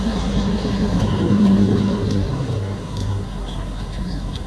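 A steady low mechanical hum whose pitch shifts slightly about two seconds in, with a few faint soft ticks over it.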